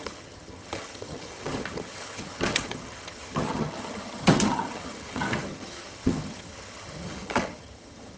wooden floor, old, creaking, footsteps, walking
Recording of me walking on a old wooden floor.